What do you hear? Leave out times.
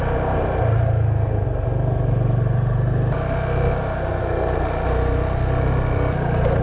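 Yamaha FZ25's single-cylinder engine running steadily.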